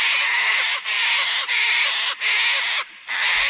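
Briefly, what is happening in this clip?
Cockatoos screeching loudly and harshly.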